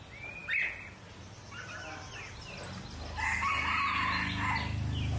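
Red-whiskered bulbul giving a short rising call about half a second in. A louder, longer stretch of calling follows from about three seconds in, over a low steady hum.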